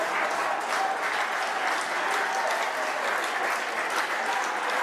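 Crowd applauding steadily, a dense patter of many hands clapping, with some voices shouting mixed in.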